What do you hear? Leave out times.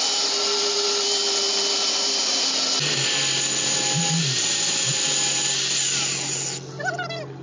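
Angle grinder's abrasive disc grinding the hardened steel teeth of a truck differential's spiral bevel pinion: a steady, high hissing grind of disc on steel.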